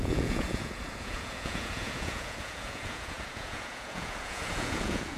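Surf breaking and washing in shallow water, with wind rumbling on the microphone, loudest about half a second in.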